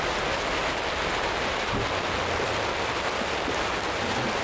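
Heavy rain falling steadily, a constant hiss of rain with a light knock about two seconds in.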